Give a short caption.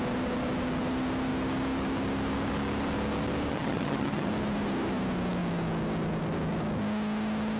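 Holden V8 Supercar's 5-litre V8 heard from inside the cabin at racing speed. The engine pitch climbs hard through the gears.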